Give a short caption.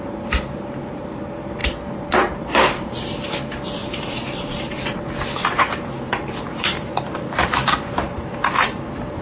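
Thin diary paper being handled as sewn pages are peeled apart from the binding: irregular crinkles, rustles and sharp paper snaps.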